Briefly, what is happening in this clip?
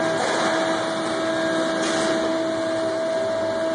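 Small plastic clicks from a Mini Cooper key fob being handled as its coin battery is pressed in past the retaining tabs and the fob is closed.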